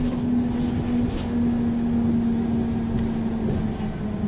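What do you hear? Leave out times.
Dennis Trident 2 double-decker bus's diesel engine heard from inside the bus, running under load.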